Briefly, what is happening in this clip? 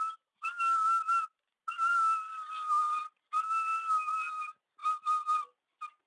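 A dog whining and yelping in a long run of high-pitched cries with short gaps between them.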